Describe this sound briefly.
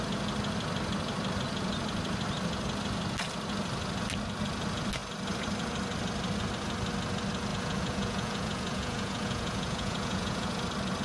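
Kia car's engine idling steadily while its tyre rolls over objects.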